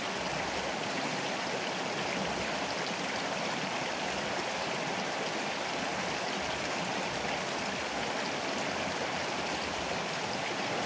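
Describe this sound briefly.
Steady rush of a flowing river's water.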